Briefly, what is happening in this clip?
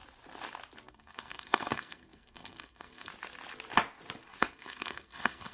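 Plastic bubble mailer crinkling and rustling as hands work it open with a dull knife, with several sharp crackles.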